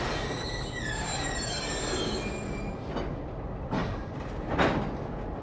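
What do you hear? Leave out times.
Freight cars rolling slowly.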